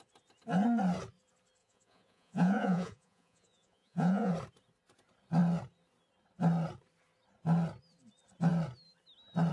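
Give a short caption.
Lioness roaring: a string of deep grunting calls.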